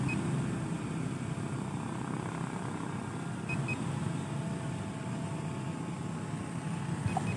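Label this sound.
ambient noise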